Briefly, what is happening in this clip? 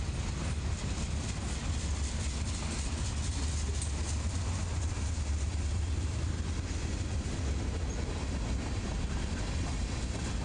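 Freight cars (tank cars and centerbeam flatcars) rolling past close by: a steady, loud low rumble of steel wheels on rail with a constant patter of wheel clicks.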